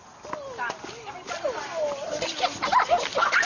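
Children's voices, excited shouting and calling out, growing louder and busier in the second half.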